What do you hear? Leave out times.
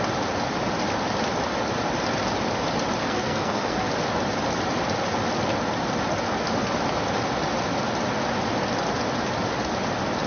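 Steady rainfall.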